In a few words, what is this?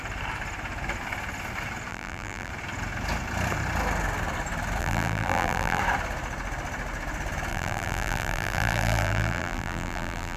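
tractor engine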